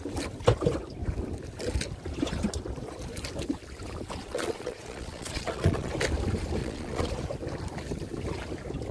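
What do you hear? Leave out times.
Wind on the microphone and water sloshing around a small boat, with scattered light knocks and splashes throughout.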